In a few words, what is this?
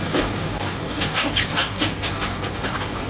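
vegetables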